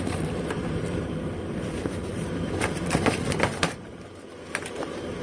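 Rustling and handling noise as parts are pulled from a vinyl tool case, with a few sharp clicks and clinks of metal alligator-clip clamp cables being set down on a wooden table between about two and a half and three and a half seconds in.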